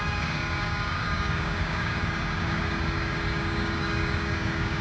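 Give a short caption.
Claas Jaguar 970 self-propelled forage harvester running under load, chopping standing corn and blowing silage up its spout into a truck's forage box: a steady engine drone with several held tones that shift in pitch a few times.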